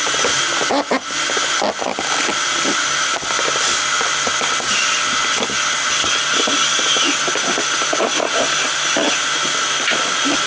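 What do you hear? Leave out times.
A cordless drill run in short bursts on screws in wooden set pieces, mixed with knocks and clatter of boards and tools over a steady background noise.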